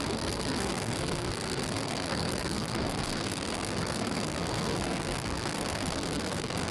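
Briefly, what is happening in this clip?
Apollo Monsoon weight-shift trike's engine and pusher propeller running steadily in flight, with heavy wind rush on the microphone in the open seat.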